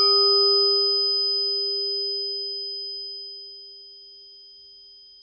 Sound effects > Objects / House appliances
Pipe Hit 1 Tone
metal, pipe, resonant